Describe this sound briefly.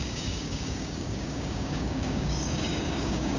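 Freight train's autorack cars rolling past on a curve: a steady rumble and clatter of wheels on rail, with high, thin wheel squeal from the curve.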